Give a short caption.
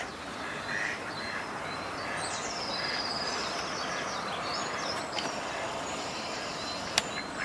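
Mallard ducks quacking softly.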